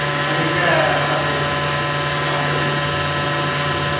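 Steady electrical hum at a fixed low pitch, with fainter steady tones above it.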